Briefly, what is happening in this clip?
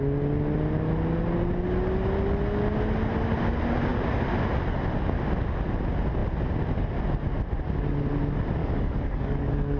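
2011 Lotus Elise's four-cylinder engine under hard acceleration.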